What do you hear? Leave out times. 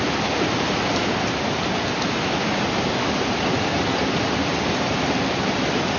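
Heavy rain runoff cascading down stone steps and gushing across a paved yard in a steady rush of water.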